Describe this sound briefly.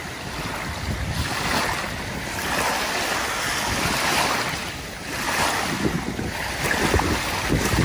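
Small waves lapping and splashing at the lake shore in irregular surges.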